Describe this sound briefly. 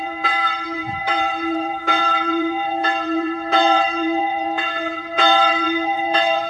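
A single church bell.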